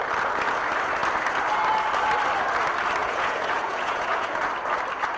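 Assembly audience applauding, a dense steady clapping that begins to ease off near the end.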